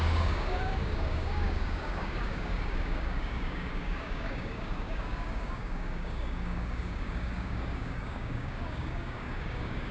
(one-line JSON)
{"title": "Zhongshan N. Rd., Taipei City - on the road", "date": "2014-02-08 15:04:00", "description": "walking on the road, Environmental sounds, Traffic Sound, Motorcycle Sound, Pedestrians on the road, Binaural recordings, Zoom H4n+ Soundman OKM II", "latitude": "25.06", "longitude": "121.52", "timezone": "Asia/Taipei"}